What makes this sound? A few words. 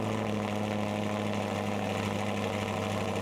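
car engine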